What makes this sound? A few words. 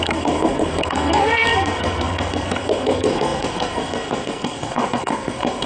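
cat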